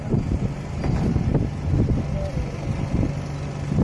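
Low, uneven rumbling background noise, with faint voices.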